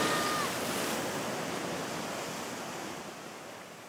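Ocean surf breaking on a rocky shore: a wave crashes at the start and its wash slowly fades away.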